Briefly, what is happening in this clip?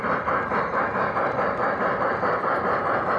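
A G-scale model Big Boy steam locomotive. On the workbench there is a steady hiss. After a cut, the running locomotive and its train make a fast, even rhythmic beat that grows louder as they pass.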